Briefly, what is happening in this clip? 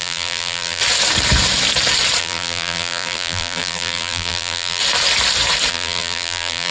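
Pork loin pieces sizzling in hot olive oil and garlic in a stainless steel pot, a steady frying hiss. Now and then soft knocks come as the pieces are laid in and pushed around with a silicone spatula.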